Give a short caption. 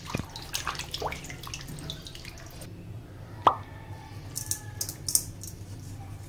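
Wet raw pork mesentery squelching as it is kneaded and rubbed with salt in a stainless steel basin.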